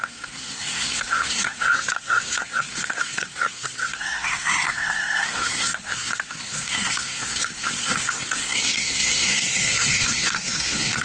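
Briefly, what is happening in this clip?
Fish pieces frying in hot oil in a wok, a steady sizzle.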